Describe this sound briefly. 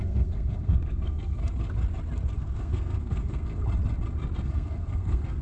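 A small fishing boat's motor running steadily at low trolling speed.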